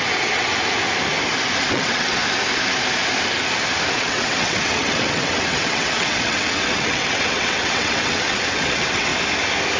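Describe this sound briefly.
Tecnam P92 Eaglet light aircraft in flight, heard from inside the cockpit: a steady, loud drone of engine, propeller and airflow with no change in power.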